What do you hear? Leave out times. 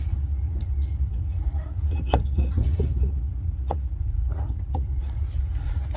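Scattered light clicks and taps of engine parts and tools being handled, over a steady low hum.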